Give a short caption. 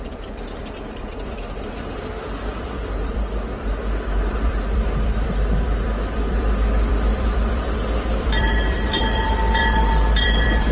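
Canadian Pacific diesel freight locomotive approaching and passing.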